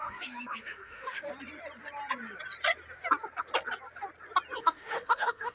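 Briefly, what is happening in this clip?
A large flock of chickens clucking and calling, many short overlapping calls with a few longer, lower drawn-out ones among them.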